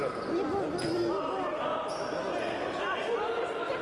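Indoor futsal play: the ball is kicked and bounces on the hall's wooden floor, under a continuous mix of voices and shouts from players and spectators in the hall.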